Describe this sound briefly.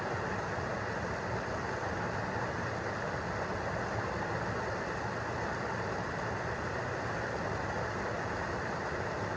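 Small waterfall: stream water pouring over a sloping rock ledge into a pool, a steady rush that does not change.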